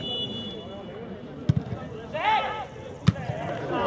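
A football kicked hard once, about one and a half seconds in, followed by a short shout and a second dull thud of the ball near the end.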